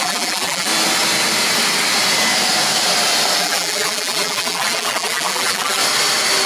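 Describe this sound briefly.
Model railway goods train running round the track: a steady whirring of the locomotive's small electric motor, with the hiss and rumble of the wagons' wheels on the rails.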